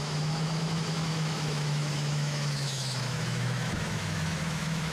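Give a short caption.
Off-road SUV engines running under load as they push through deep muddy water, over a steady rush of churned water and mud.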